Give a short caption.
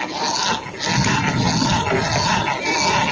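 Baitcasting reel being cranked to wind in line, a faint continuous scratchy whirring.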